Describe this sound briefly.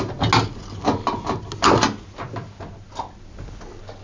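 Screwdriver undoing the screws of a tumble dryer's front panel: scattered clicks and knocks of the tool, screws and panel, with a handful of sharper ones spread through.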